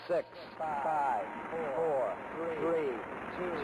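A voice speaking in short phrases over a steady wash of noise: a spoken-word sample laid into an instrumental post-rock track.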